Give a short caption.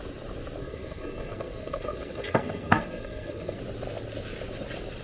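Pot of soup cooking on the stove.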